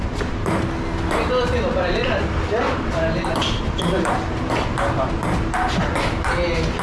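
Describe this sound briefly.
Table tennis rally: a ping pong ball clicking off the paddles and the table again and again, with people's voices in the background.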